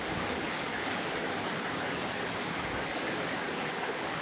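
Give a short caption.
Muddy rainwater runoff rushing and splashing over rocks in a small cascade of a rambla, a normally dry gully, running after heavy rain. The rush is loud and steady throughout.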